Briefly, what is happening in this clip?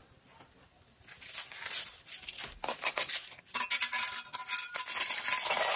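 A sand-cast metal hand fan being pried out of its sand mould with a metal tool.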